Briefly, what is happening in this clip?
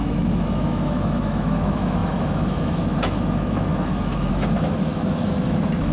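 JCB 3DX backhoe loader's diesel engine running steadily under load while the backhoe arm digs and dumps soil. A few sharp knocks stand out.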